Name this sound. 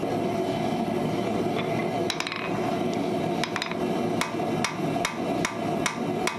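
hammer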